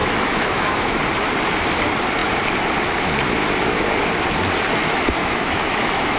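Whitewater rapid rushing, a loud, steady noise of churning river water close to the microphone.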